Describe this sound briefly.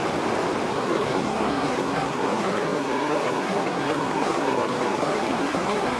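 Steady rushing noise of floodwater and wind.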